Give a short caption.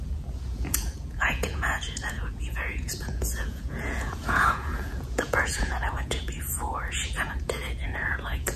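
A woman whispering to the camera in short, broken phrases.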